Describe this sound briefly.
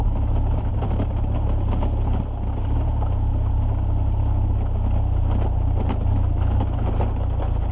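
BMW R1200GS's boxer-twin engine running steadily as the motorcycle climbs a rocky dirt trail, a deep, constant rumble, with a few sharp clicks from loose stones under the tyres.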